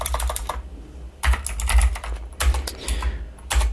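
Computer keyboard typing: quick runs of keystrokes in four short bursts, with brief pauses between.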